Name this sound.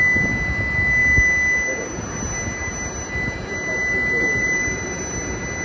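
departure buzzer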